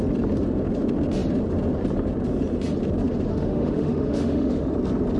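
Luge cart rolling fast down a concrete track: a steady, loud rumble of its wheels on the concrete, with a light click about every second and a half.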